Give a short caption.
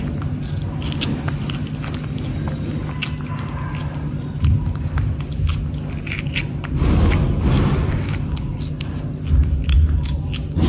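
Baby macaque biting and chewing a raw green vegetable: a scatter of small, crisp crunching clicks from its bites, with a steady low hum underneath.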